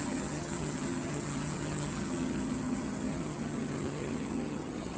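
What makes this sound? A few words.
moving walkway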